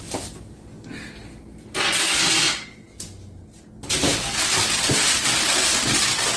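Packing paper and plastic wrapping rustling and crinkling as hands handle a wrapped tray inside a cardboard box. A short, louder rustle comes about two seconds in, and steady rustling runs from about four seconds in.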